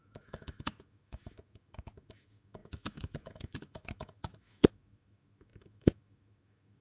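Typing on a computer keyboard: quick, irregular runs of key clicks, then two much louder single key strikes near the middle, and after that a few sparse keystrokes.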